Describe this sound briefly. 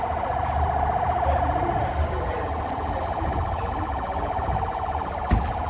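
Vehicle siren sounding a fast, steady-pitched warble.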